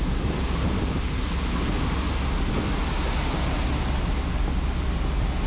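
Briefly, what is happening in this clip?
Heard from inside the cab of a tracked excavator travelling in slow track speed: the diesel engine runs with a steady low drone while strong wind rushes and buffets over the cab and its unlatched sunroof.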